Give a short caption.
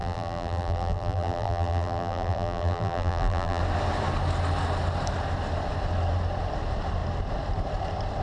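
Steady wind rush and road rumble picked up by a handlebar-mounted camera on a road bike rolling along a paved street.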